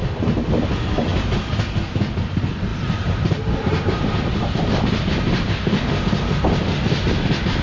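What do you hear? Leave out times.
A moving passenger train heard from an open coach doorway: a steady rumble of the wheels on the rails, with an irregular clatter over rail joints.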